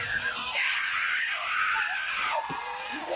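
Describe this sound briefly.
Several people screaming in fright, their voices overlapping.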